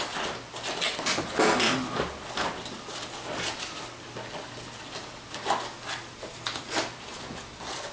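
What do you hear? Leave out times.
Hands handling a nylon plate carrier, rustling its webbing and working clips into place, with scattered clicks and knocks.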